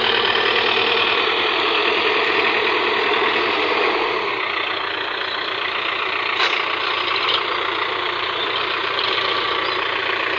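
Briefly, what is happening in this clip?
Diesel engines of a JCB 3DX backhoe loader and a farm tractor running in a steady drone.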